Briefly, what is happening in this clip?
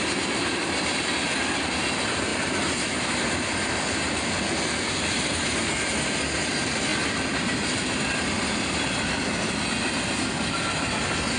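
Freight train's covered hopper and tank cars rolling past at a grade crossing: a loud, steady rumble of steel wheels running on the rails.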